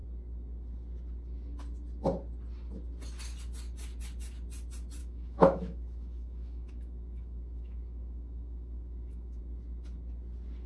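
Aerosol can being handled and shaken: a knock about two seconds in, then its mixing ball rattling about seven times a second for two seconds, and a louder knock just after. A steady low hum lies under it all.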